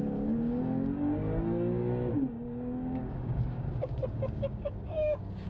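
Porsche 911's flat-six engine, heard from inside the cabin, revving up steadily in pitch under hard acceleration, then dropping sharply in pitch about two and a half seconds in and running on lower and steadier.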